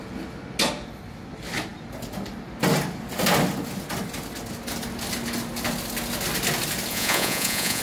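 Building-site noise: a few sharp knocks and clatters over a steady low machine hum, with a hiss that builds through the second half.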